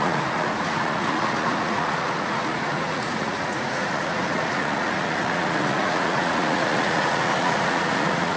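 Steady hiss of road traffic, getting a little louder in the second half.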